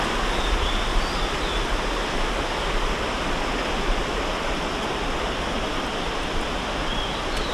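Steady rushing of river water over the rock rapids of Fukiware Falls on the Katashina River.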